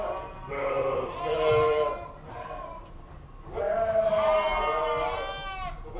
Mas-Saint-Chély, France - 3 o'clock in the barn
It's 3AM. The night is very cold. I'm trying to sleep in the barn. Lambs were recently removed to another cowshed. Alls sheeps are shooting, because of the removed lambs. There's no moment it stops. How do these animals find a breather ?